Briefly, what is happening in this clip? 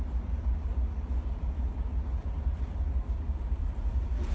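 Steady low rumble of a car ferry's engines under way, mixed with wind noise.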